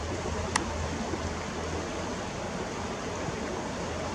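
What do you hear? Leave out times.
River water running steadily over a shallow, stony bed, a constant rushing hiss. A few short sharp clicks stand out.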